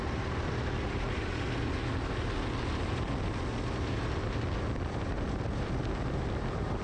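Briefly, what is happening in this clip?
Go-kart engine running at racing speed, its pitch rising and falling slowly as the kart speeds up and slows for corners, with wind rumbling over the microphone.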